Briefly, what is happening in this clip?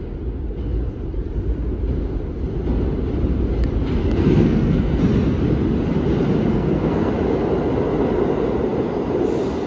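Bombardier R62A subway train entering an underground station.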